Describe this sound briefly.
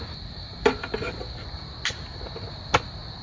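Aluminium mess tin handled to cook rice.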